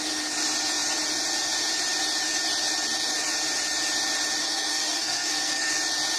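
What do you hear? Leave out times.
Vacuum cleaner motor running steadily: a rushing hiss of air with a steady hum, heard through a cheap cassette recorder.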